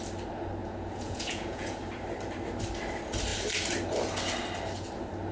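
Soft crinkling and rustling of a clear plastic card sleeve handled in gloved hands. It comes in scattered short bursts, the loudest about three and a half seconds in, over a faint low steady hum.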